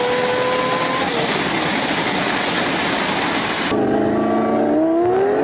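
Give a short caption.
High-performance car engines at full throttle in a street race, heard from inside a pursuing car's cabin.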